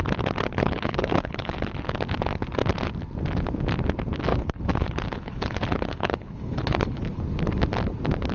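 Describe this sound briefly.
Wind rushing over the microphone of a camera on a road bike descending at speed: a loud, continuous noise with frequent irregular buffeting thumps.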